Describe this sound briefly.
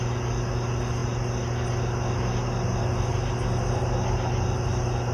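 Crickets chirping in a steady, continuous chorus, over a steady low hum.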